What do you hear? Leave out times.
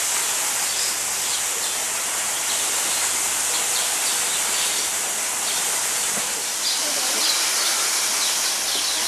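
Outdoor ambience: a steady hiss with faint, scattered bird chirps.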